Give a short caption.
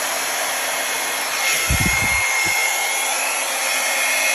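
Small hair dryer running on its low setting, blowing air across wet acrylic paint: a steady hiss of air with a high, even motor whine.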